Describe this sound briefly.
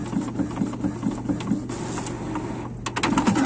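Epson inkjet all-in-one printer printing a page, its print head shuttling back and forth in a steady repeating whir.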